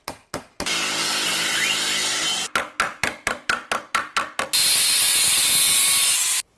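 Sheet-metal shop work: a run of sharp strikes at about four a second, then steady power-tool noise, then a faster run of strikes and more steady power-tool noise that cuts off suddenly, with a brief burst near the end.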